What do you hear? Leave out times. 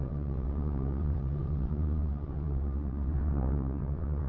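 Steady, deep rumble of a four-engine turboprop transport plane in flight, with rushing wind noise.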